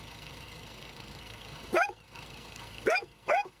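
A large dog barking three times, short single barks about a second apart, over faint steady outdoor background noise.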